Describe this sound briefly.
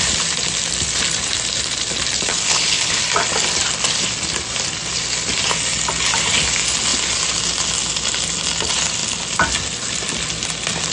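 Chicken pieces frying in hot olive oil in a pan.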